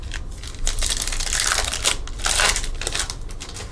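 Foil wrapper of a basketball trading-card pack being torn open by hand, rustling in a run of short bursts from about a second in until about three seconds in.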